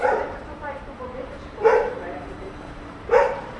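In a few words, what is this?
dog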